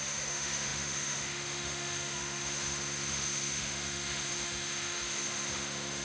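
Mikado Logo 700 Xxtreme electric RC helicopter flying low, its motor and main rotor running at a steady pitch, with a high steady whine over the rotor noise.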